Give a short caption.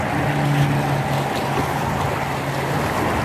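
Wind buffeting the microphone over choppy water lapping against the rocks below a seawall, with a low hum that comes and goes.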